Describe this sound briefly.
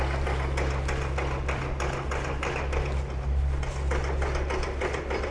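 A walker's footsteps, a steady run of short taps, over a low steady rumble.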